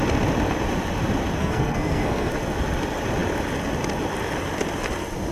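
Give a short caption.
Waveboard caster wheels rolling fast over rough asphalt, a steady rough rumble, with wind buffeting the microphone.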